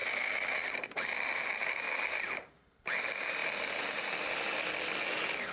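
Small electric food chopper mincing an onion, its motor whining in pulses: it starts just after the beginning, stops for a moment about halfway, then runs again with a short dip near the end.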